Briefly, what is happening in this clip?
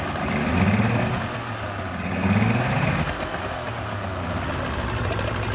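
Freshly rebuilt 1994 Evinrude 70 hp two-stroke outboard running in a test tank, set up after idle and linkage adjustment.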